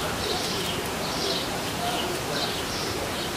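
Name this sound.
bird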